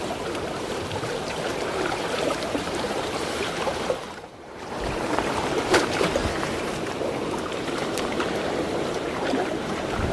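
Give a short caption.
Seawater washing and sloshing among the concrete tetrapods of a breakwater.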